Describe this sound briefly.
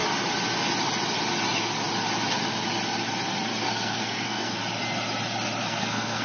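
Farmtrac 6060 tractor's diesel engine running steadily under load, driving a straw reaper through the PTO as it chops wheat stubble and blows the straw into a trailer.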